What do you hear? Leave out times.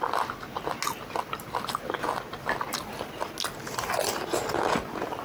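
Pani puri being eaten: crisp, hollow fried puri shells crunching and being chewed, a run of irregular small cracks and clicks.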